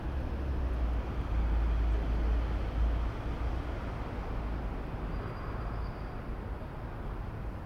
Recording street ambience in Chelsea College of Art parade ground using ambisonic microphone by reynolds microphones